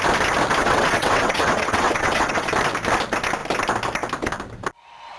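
Applause from a small group of people clapping by hand, a dense fast patter of claps that cuts off suddenly near the end.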